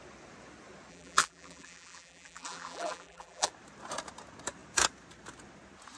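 Thin metal panels of a folding fire pit clinking as they are taken apart and stacked, with two sharp metallic clacks about one and four and a half seconds in and handling rustle between.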